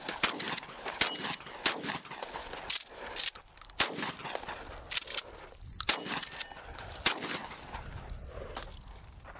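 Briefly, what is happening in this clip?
A Mossberg Maverick 88 12-gauge pump-action shotgun firing a string of shots, with the pump worked between them. Steel plate targets ring when hit.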